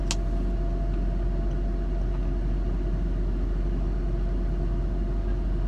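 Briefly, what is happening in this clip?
Car engine idling inside the cabin, a steady hum.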